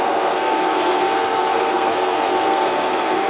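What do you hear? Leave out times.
Home-movie film projector running, a steady, unchanging mechanical whir with a few constant tones.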